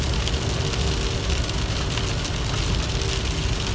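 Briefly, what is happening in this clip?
Steady road rumble inside a moving car's cabin on a wet highway, with rain hitting the windscreen and tyres hissing on the wet road. A faint steady hum comes and goes.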